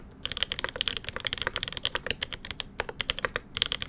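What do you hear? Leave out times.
Typing on a Linworks Montage mechanical keyboard built with Krytox 205g0-lubed JWK H1 linear switches, a full aluminium plate and GMK keycaps. It is a steady, dense stream of keystrokes, broken by a few short pauses.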